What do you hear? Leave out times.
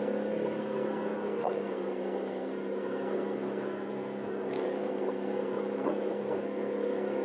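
ATV engine running at a steady, even pitch with no revving, as the machine is ridden at low speed, with a few faint light knocks.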